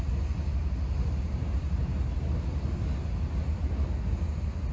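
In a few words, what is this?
freight train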